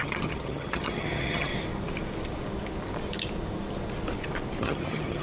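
A person eating roasted garlic Italian-cut green beans from a metal fork: faint scattered clicks of the fork at the dish, then biting and chewing.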